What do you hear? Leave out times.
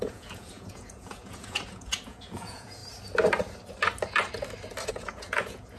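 Celery sticks being packed by hand into a clear plastic storage container: irregular light knocks and clicks of the stalks against the plastic.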